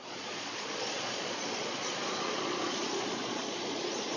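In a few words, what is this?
ambient noise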